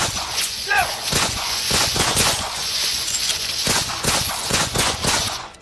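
Gunfire: many shots in quick succession with short gaps between bursts, continuing throughout.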